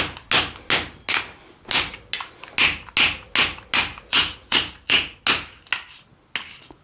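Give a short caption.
Rawhide mallet striking red-hot folded sheet steel on an anvil, flattening the fold.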